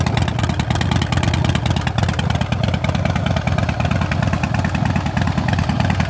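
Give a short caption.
A Harley-Davidson CVO Breakout's 110-inch Screamin' Eagle V-twin idling with an even, loping pulse through Vance & Hines big radius pipes, which are loud.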